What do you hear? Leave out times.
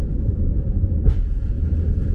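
Hakone Tozan Railway electric train running along the track, heard from inside the cab as a steady low rumble.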